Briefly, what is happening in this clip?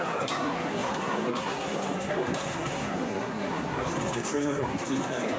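Indistinct, overlapping voices of people in a large hall, talking and calling out, with no clear words.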